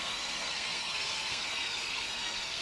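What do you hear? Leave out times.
Large sawmill band saw cutting lengthwise through an old teak log, a steady hissing rush of the blade in the wood.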